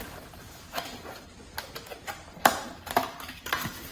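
Plastic clamshell memory packaging being opened and handled: a few scattered light clicks and crinkles of plastic, the sharpest about two and a half seconds in.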